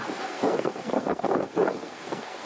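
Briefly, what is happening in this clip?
Wind buffeting the microphone over surf, with scattered voices of onlookers.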